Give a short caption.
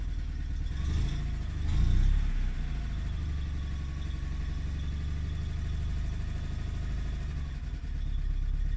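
Invacar Model 70's air-cooled flat-twin engine running at a fast idle, held there by a slightly sticky throttle.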